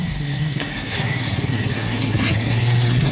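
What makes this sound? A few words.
motor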